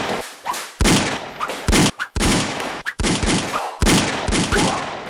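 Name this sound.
gunshot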